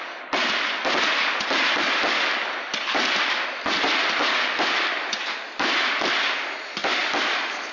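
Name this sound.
fireworks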